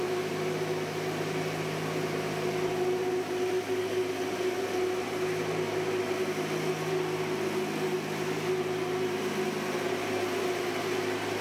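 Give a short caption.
Ship engine-room machinery running: a loud, steady mechanical drone with one constant hum-like tone and a lower throb that swells and fades.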